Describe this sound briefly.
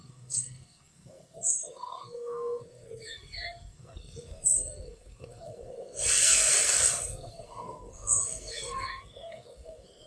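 Garden birds chirping faintly: short high calls scattered throughout, with some lower calls underneath.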